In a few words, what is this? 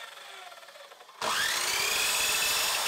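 mitre saw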